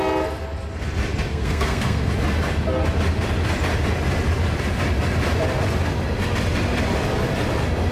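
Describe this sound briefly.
Diesel locomotive's multi-chime air horn sounding as a CSX freight train approaches.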